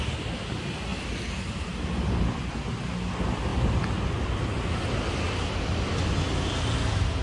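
Steady city road traffic noise: a continuous low rumble of passing cars and motorcycles.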